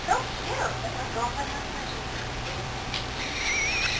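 Sleeping dachshund whimpering: a few short, high, rising-and-falling whines in the first second, the first the loudest, then a thin wavering whine near the end.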